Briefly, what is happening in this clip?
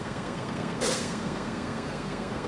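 Daewoo BH115 bus's diesel engine idling steadily at the rear of the bus.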